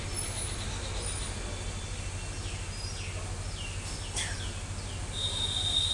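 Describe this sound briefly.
Steady low background rumble with birds chirping over it.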